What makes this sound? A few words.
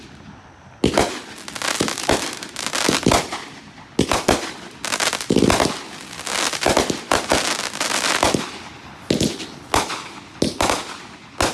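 fireworks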